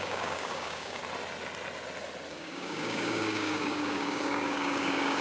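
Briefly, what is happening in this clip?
Volkswagen T6 van driving: engine and tyre noise make a continuous drone.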